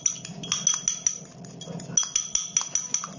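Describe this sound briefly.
Metal fork beating egg yolk with oil in a small glass bowl.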